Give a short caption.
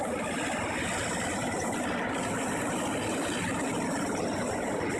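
Erickson S-64 Skycrane heavy-lift helicopter hovering close by, its twin turbine engines and rotor making a loud, steady din.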